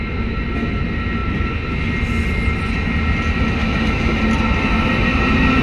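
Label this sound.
freight train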